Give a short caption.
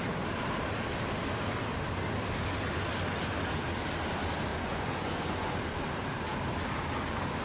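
BNSF double-stack intermodal train rolling steadily past, the wheels of its loaded container well cars running over the rails in a continuous, even noise.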